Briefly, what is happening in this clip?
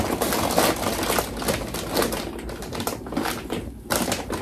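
Plastic snack bags crinkling and rustling as they are handled and shifted on a shelf.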